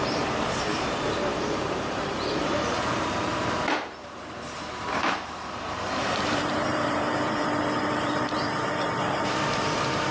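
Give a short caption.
Engine of a truck-mounted crane running steadily.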